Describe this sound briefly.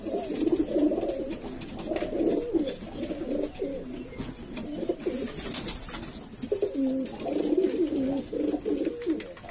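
Domestic pigeons cooing in repeated low bouts in a wooden loft, one bird's calls running into the next.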